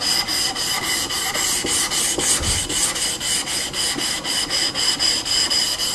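Steel chisel back being rubbed flat on a wet 1000-grit Shapton Glass water stone: a gritty rasp in quick back-and-forth strokes, about four a second, as the face is flattened in the stone's slurry.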